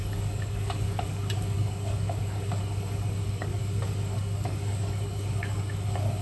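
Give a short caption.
Metal spoon scraping thick sauce out of a glass jug, making small, irregular clicks and taps against the glass, over a steady low hum.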